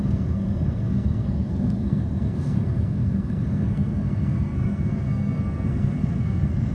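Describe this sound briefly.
Steady low roar of an airliner in flight, engine and airflow noise heard inside the passenger cabin.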